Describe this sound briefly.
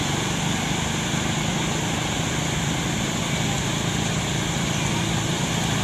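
Ocean surf breaking on a sandy beach: a steady wash of waves.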